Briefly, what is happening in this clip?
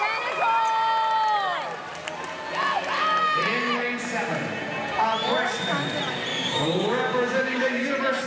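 Swim-meet crowd cheering: many voices shouting over one another, with long drawn-out yells and calls.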